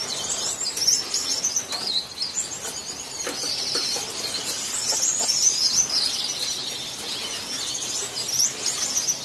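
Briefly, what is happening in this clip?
Gouldian finches chirping and calling continuously, many quick high calls overlapping.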